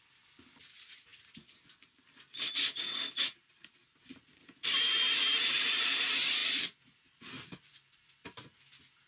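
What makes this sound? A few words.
drill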